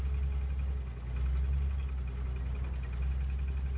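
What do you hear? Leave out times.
1991 Jeep Cherokee XJ's 4.0-litre High Output straight-six running at low speed, a steady low drone that swells and dips with the throttle.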